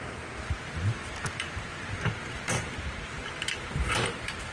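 Quick-release steering wheel being fitted back onto its hub adapter on the steering column: a few sharp metal clicks and knocks, the loudest two about a second and a half apart in the second half.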